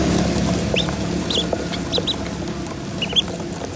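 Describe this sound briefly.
A flock of ducklings peeping, with short high peeps scattered through, over a steady low hum.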